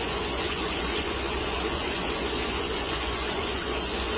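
A top-loading washing machine filling with water: a faint, steady rush of water pouring into the drum.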